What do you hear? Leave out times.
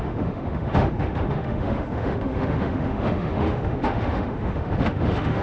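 Inside a moving city bus: steady engine and road rumble, with a few brief knocks.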